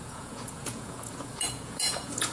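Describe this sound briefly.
Metal fork clicking and scraping against a plate in scattered, irregular taps as food is picked up, with quiet chewing in between.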